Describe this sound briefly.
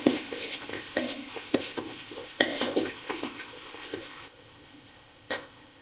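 Pounded shallot, garlic, ginger and chilli paste with curry leaves sizzling in hot oil in an aluminium pot, stirred with a spatula that scrapes and knocks against the pot.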